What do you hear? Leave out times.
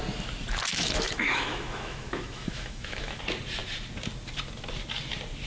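Handling sounds of a vinyl LP and its cardboard sleeve: scattered rustles and light knocks.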